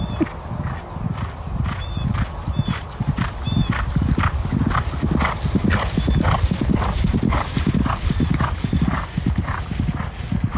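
Hoofbeats of two yearling colts cantering on grass under riders, a fast run of dull thuds that grows loudest as they pass close by about six seconds in, then fades as they move away.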